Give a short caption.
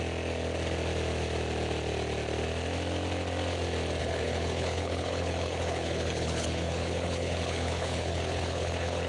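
Yamaha Grizzly 450 ATV's single-cylinder engine running on a trail.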